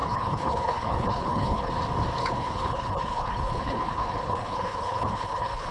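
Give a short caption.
Wind rushing over a bicycle-mounted camera's microphone as the bike rides at speed in a pack, with road and drivetrain noise and a steady high hum.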